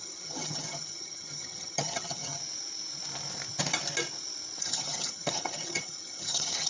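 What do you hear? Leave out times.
Steel ladle stirring milky chai in a steel pot, knocking and clinking against the pot's sides and bottom at irregular moments.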